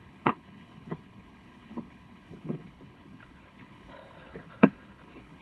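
Scattered knocks and taps, about six in a few seconds, the loudest two near the end, from speaker parts being handled and set down on a tabletop.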